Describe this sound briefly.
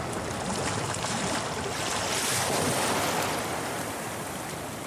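Sea surf: an even rushing wash of waves.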